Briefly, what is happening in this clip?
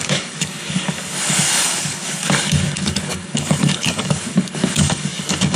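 Irregular clicks and knocks of stiff electrical wires and plastic parts being handled and pushed into place in a distribution board enclosure, trial-fitting the wiring.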